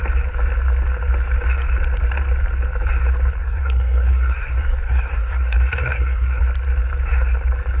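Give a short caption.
Mountain bike rolling along a wet gravel track, picked up by a GoPro on the bike or rider: a heavy, steady low rumble of tyre and trail vibration and wind on the microphone, with a constant hum and a few sharp clicks and rattles.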